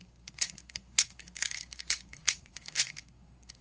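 Plastic layers of a 3x3 speedcube clicking and clacking as they are turned quickly, a fast irregular run of sharp clicks while an A-perm algorithm is executed.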